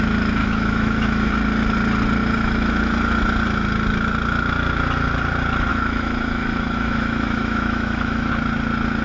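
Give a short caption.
Allis-Chalmers HB-112 garden tractor engine running steadily while the tractor drives a front-mounted Sweepster rotary broom through snow, with a steady high whine above the engine note.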